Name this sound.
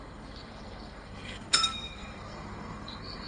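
crossing bell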